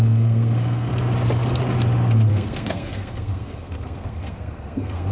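Diesel pickup truck engine pulling hard, heard from inside the cab: a loud steady drone for about two and a half seconds that then drops to a lower, rougher rumble.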